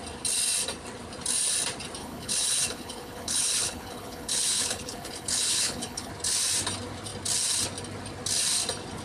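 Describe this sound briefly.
Manual chain hoist being worked to lift a wooden fishing boat.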